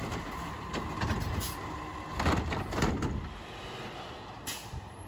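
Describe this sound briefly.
Heil front-loader garbage truck with a Curotto Can arm working, its diesel engine running steadily.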